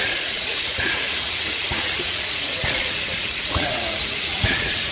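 A steady hiss with a regular low knock repeating a little more than once a second, the beat of a slow-running engine. Faint voices underneath.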